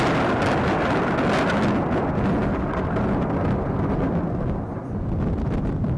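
Close thunder: a loud peal that rolls on as a long, deep rumble and eases off about four and a half seconds in.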